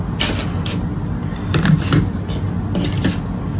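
Light taps and clicks of a wooden cutout and cardboard being handled and set down on a plastic cutting mat: about ten short knocks at uneven intervals, the loudest two about one and a half seconds in.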